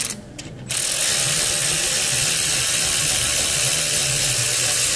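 Power ratchet spinning out an alternator mounting bolt: a couple of short blips, then a steady run from about a second in.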